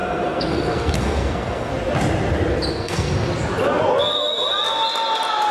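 A futsal ball being kicked and bouncing on a wooden sports-hall floor, a few sharp knocks about a second apart in a large, echoing hall.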